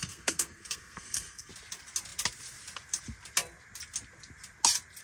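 Scattered light clicks and taps, irregular and about once a second, with a louder one near the end: a serving utensil knocking and scraping against a cooking pot and plates as pasta is dished out.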